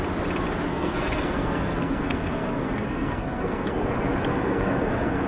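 Steady engine and road noise heard from inside a moving car's cabin.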